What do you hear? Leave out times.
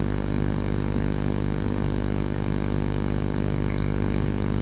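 Steady electrical mains hum from the nest-box camera's audio pickup, with faint, scattered high-pitched ticks.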